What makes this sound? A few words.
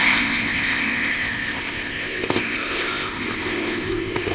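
dirt bike engine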